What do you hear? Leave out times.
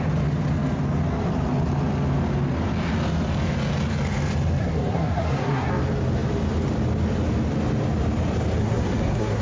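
Several dirt-track race car engines running at low speed together, a loud, steady mix of overlapping engine notes with a few brief revs.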